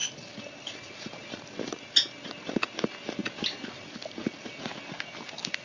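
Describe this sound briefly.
Close-miked chewing of hard edible clay.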